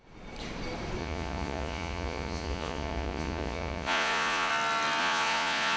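A low rumble for about four seconds, then an abrupt change to a wood thickness planer running, a steady whine of several tones with a hiss of chips.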